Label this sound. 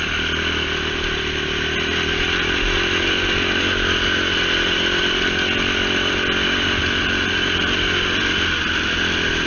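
ATV engine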